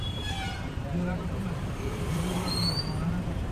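Busy street traffic: a steady low rumble of truck and motor-vehicle engines close by, with voices mixed in.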